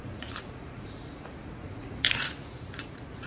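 Steel plates and drum of an automatic transmission's 3-4 clutch pack clinking as they are handled and fitted together: a few light metal clicks and one louder ringing clink about two seconds in.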